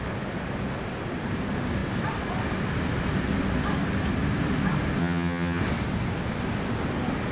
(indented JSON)
{
  "title": "Portugal - Noite",
  "date": "2018-07-13 01:31:00",
  "description": "ATLAS Melgaço - Sound Workshop",
  "latitude": "42.10",
  "longitude": "-8.29",
  "altitude": "75",
  "timezone": "Europe/Lisbon"
}